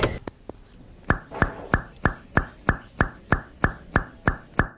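Water drops plopping into a small cup of water, a dozen evenly spaced drips about three a second that stop near the end.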